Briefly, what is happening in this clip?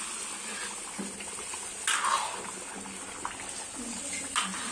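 Metal ladle stirring curry in a large iron kadhai, with a few sharp clinks of the ladle against the pan over a steady sizzle of frying.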